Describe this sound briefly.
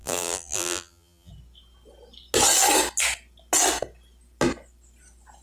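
Metal spoon scraping and clinking against a plate of cuscuz as it scoops up food: about eight short scrapes spread out, with quiet gaps between.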